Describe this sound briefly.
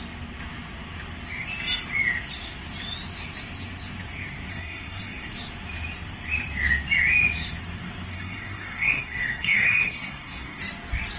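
Eurasian blackbird singing.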